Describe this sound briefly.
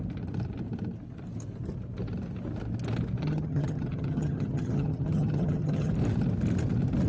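Car driving over an unpaved street, heard from inside the cabin: a steady low engine and tyre rumble that swells and eases with speed, with scattered light clicks and knocks.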